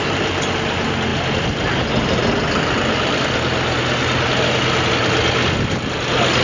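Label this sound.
tractor engine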